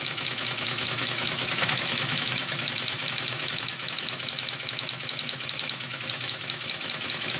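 ASR-33 Teletype printing an octal memory dump: a rapid, even clatter of its typing mechanism striking characters line after line, over the steady hum of its motor.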